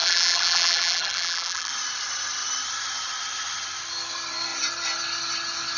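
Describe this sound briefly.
DeWalt cordless drill spinning a wire wheel brush against the threads of a rusty bolt, cleaning them so the tight bolt can come off.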